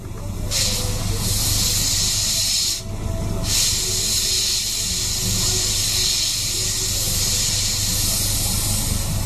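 Gravity-feed airbrush hissing as it sprays paint, stopping briefly about two and a half seconds in and then spraying steadily again. A steady low hum lies underneath.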